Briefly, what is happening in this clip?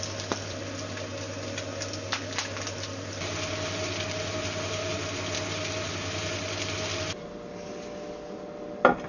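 Gyoza sizzling in a frying pan, a steady hiss with a low hum under it, its level stepping up and down a few times.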